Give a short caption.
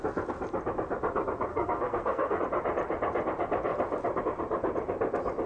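Steam locomotive working hard, its exhaust a continuous rapid chuffing.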